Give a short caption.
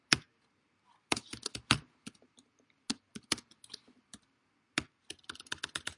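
Typing on a computer keyboard.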